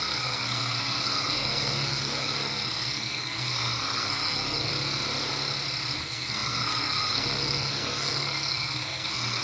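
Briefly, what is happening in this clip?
Small end mill in a CNC milling machine cutting F114 steel: a steady high whine over a low machine hum.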